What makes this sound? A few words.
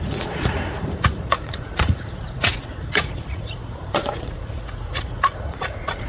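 branches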